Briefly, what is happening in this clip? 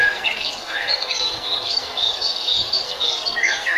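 Birds chirping and singing.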